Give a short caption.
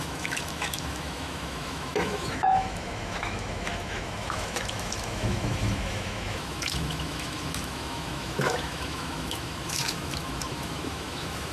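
Soup being ladled and served into a ceramic bowl: liquid dripping and splashing, with light clinks of the ladle against the bowl.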